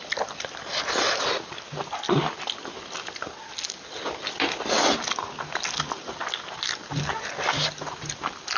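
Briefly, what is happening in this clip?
Two people eating rice and curry with their hands: chewing and biting with irregular, crunchy mouth sounds, and fingers mixing food against steel plates.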